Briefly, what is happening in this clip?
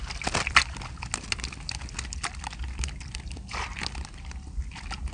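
Irregular crackling, clicking and rustling from the net and the fish catch being handled, over a steady low rumble of wind on the microphone.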